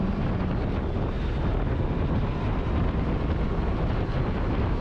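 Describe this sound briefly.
Steady wind and road rush on a Honda Gold Wing F6B touring motorcycle at highway speed.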